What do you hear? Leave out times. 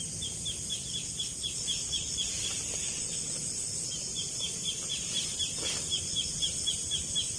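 Rural field ambience: a steady high-pitched insect buzz.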